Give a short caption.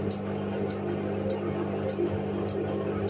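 Hoover front-loading washing machine running, its drum turning wet laundry.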